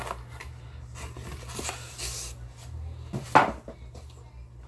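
Fabric of a T-shirt rustling as it is unfolded and shaken out by hand, with one louder, sharper flap about three and a half seconds in. A steady low hum runs underneath.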